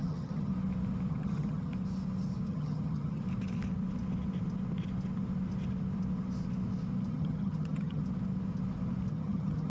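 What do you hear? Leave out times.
Scania P-380 dump truck's diesel engine running at a steady highway cruise, heard inside the cab as a constant low drone with tyre and road noise.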